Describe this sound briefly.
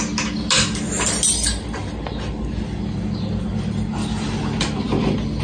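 An Allen key clicking against the metal bolts of an engineered-wood bed frame as they are undone.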